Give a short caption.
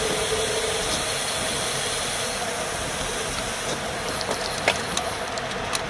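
Steady wind and road noise on a bicycle-mounted action camera at racing speed: air rushing over the microphone with tyre and drivetrain hum, loud and unbroken, with a faint steady whine.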